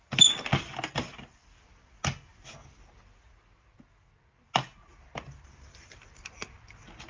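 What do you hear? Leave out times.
Hard cups knocking and clattering on a tabletop board as they are moved around.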